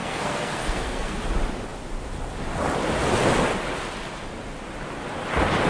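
A rushing wash of noise that fades in, then swells and ebbs in slow waves, with a rise about two and a half seconds in and another near the end.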